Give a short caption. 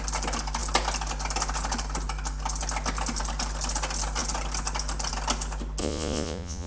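Continuous fast typing on a Razer Huntsman Elite with purple Razer opto-mechanical switches, giving a dense run of light, clicky keystrokes.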